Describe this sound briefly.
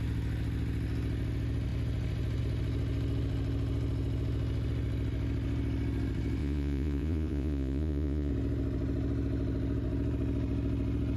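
Aprilia Tuono V4 1100 Factory's 65-degree V4 engine idling steadily through an Akrapovic exhaust.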